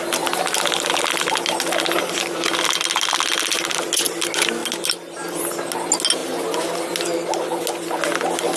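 Steel spoon stirring a thick flour-and-water batter in a bowl: quick wet slaps and clicks of the spoon against the bowl, busiest in the first four seconds and sparser after a brief pause. The batter is being beaten smooth and free of lumps.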